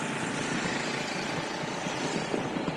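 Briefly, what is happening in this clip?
Wind buffeting the microphone over the running of a small motorbike engine, heard while riding along a road.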